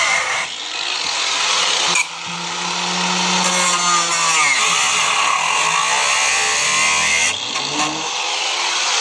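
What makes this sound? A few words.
angle grinder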